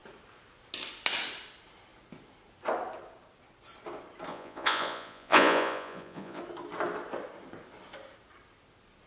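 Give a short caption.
Metal turbo piping and hand tools on a Toyota 2JZ twin-turbo engine clinking and clanking as the parts are worked loose: irregular sharp knocks, some ringing briefly.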